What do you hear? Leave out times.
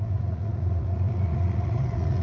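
An approaching Union Pacific freight train's diesel locomotives, a low engine rumble growing steadily louder.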